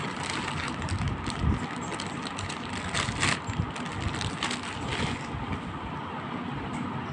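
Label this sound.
plastic bag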